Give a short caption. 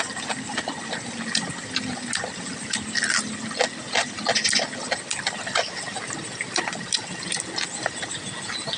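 Close-up crunching and chewing of crispy fried food, heard as irregular sharp crunches scattered throughout.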